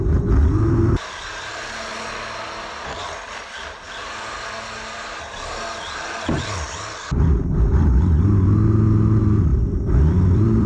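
Small electric RC drift car's motor whining, rising and falling in pitch as it speeds up and slows.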